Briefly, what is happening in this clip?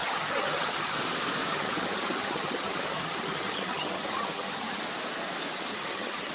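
Steady rushing of a waterfall, an even hiss of falling water.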